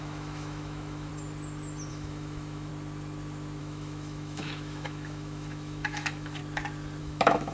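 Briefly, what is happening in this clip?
Knife blade scoring a mark into a wooden branch: a few short, scratchy scrapes.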